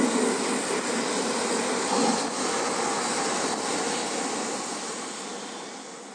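Steady engine roar, fading out over the last two seconds.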